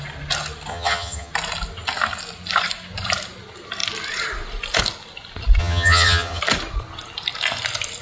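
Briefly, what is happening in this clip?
Wet mud mortar being scooped and squished by hand in a wheelbarrow, with irregular sharp clicks and knocks.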